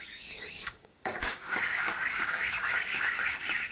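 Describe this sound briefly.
A precision ground sharpening stone scraping steadily back and forth across a mill drill's table, stoning the tops off dings in the table surface.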